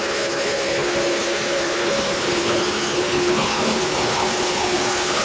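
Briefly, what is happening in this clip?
A four-wheel-drive pulling truck's engine at full throttle during a pull.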